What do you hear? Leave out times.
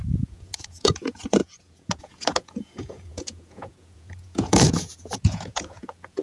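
Phone being handled close to its microphone: fingers rubbing and knocking on the case, giving irregular clicks and short rustling bursts.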